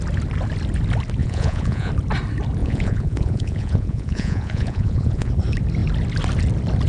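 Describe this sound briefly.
Wind buffeting the microphone in a steady low rumble, with sea water lapping and small splashes around a man wading waist-deep.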